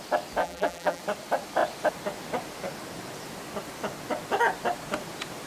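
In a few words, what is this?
frog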